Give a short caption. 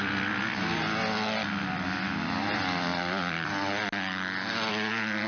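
Dirt bike engines racing on a dirt track, the pitch climbing and falling over and over as riders rev through the gears and back off for corners.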